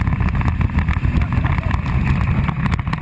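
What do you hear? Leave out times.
Steady low rumble of riding a motorbike on the open road: the bike's engine drone mixed with wind and road noise on a bike-mounted camera's microphone.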